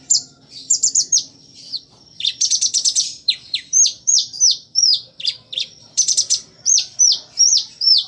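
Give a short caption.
Caged kolibri ninja sunbird singing.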